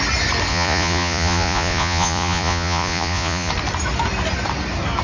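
Draft horses' hooves clip-clopping on the paved street as a team pulls a wagon past, over the chatter of a crowd.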